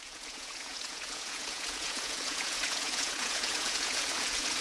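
Steady rushing noise of running water, like a stream, fading in over the first second or so and then holding even.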